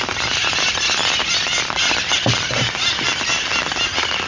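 Steady rain falling, an even hiss, with one brief low sound about two and a half seconds in.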